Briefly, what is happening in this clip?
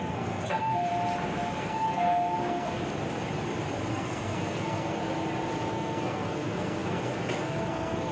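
MTR Island Line M-Train electric multiple unit running, heard on board: a continuous rumble of wheels and running gear.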